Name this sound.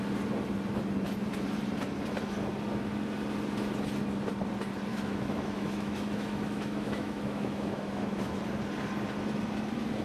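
diesel locomotive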